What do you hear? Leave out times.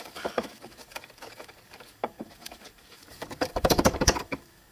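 Hand work on the door mechanism of a Triumph TR4 steel door: scattered clicks, taps and scrapes of a screwdriver, screws and a small circlip against the metal.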